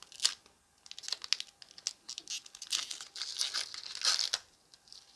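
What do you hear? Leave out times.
Foil Pokémon booster pack wrapper being torn open and crinkled.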